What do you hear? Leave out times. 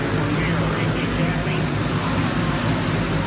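Several racing kart engines running steadily as a field of karts laps an indoor dirt oval, with voices heard throughout.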